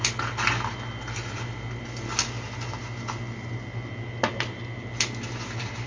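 A few faint scattered clicks and taps of a plastic container being handled as blueberries are picked out and dropped into a bowl, over a steady low hum.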